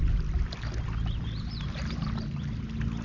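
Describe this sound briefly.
Water lapping and trickling against the hull of a small pontoon fishing boat, over a steady low rumble.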